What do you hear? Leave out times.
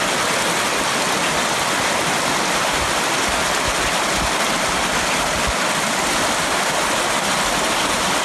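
Creek in high flow, rushing and pouring over a small check dam of wooden boards and corrugated metal: a steady rush of water. A few short low thumps on the microphone.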